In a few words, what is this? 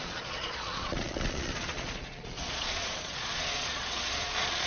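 pencil sharpener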